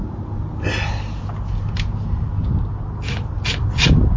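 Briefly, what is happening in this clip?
Hand ratchet wrench worked in short strokes, drawing a nylon-insert lock nut down onto a bolt.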